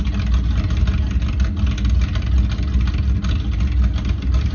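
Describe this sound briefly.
Chevrolet Impala sedan's engine idling steadily, a low rumble with an uneven pulse.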